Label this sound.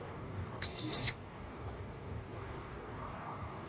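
harrier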